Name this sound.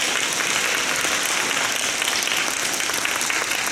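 applause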